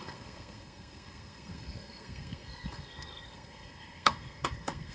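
Bricklaying: four sharp taps in quick succession near the end, a mason's trowel knocking bricks into their mortar bed. Faint bird chirps are heard earlier.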